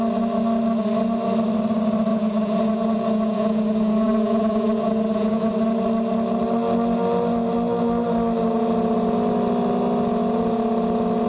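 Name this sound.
quadcopter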